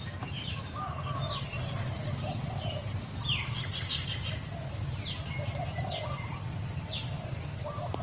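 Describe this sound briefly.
Birds calling: many short chirps and clucking calls.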